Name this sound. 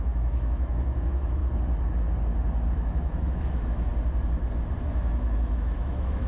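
diesel locomotive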